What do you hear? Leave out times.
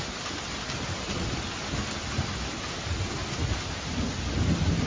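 Thunderstorm: steady rain throughout.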